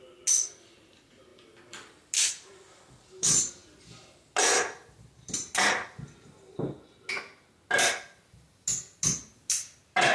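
Casino chips clacking against each other as they are stacked and set down on a craps table's felt layout: about a dozen separate sharp clicks at irregular intervals.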